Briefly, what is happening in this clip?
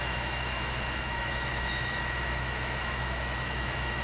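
Fire engines' engines and pumps running steadily: a constant low rumble with a steady high-pitched whine over it.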